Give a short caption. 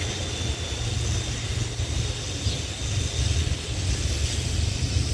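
Wind buffeting the microphone in an uneven low rumble, over faint outdoor hiss.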